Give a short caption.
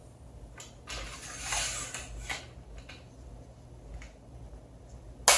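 Aluminium Manfrotto 190 tripod legs being adjusted by hand: five sharp snapping clicks of the leg locks at uneven intervals, with two short sliding scrapes of the leg sections between them.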